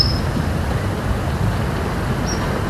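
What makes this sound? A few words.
bird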